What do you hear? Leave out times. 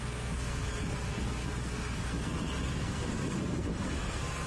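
New Holland TR89 combine harvester running while it unloads wheat through its auger into a bin: a steady engine drone with the rush of grain pouring in.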